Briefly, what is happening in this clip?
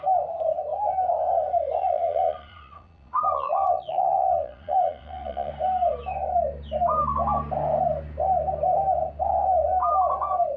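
Several spotted doves cooing in quick repeated phrases, their calls overlapping.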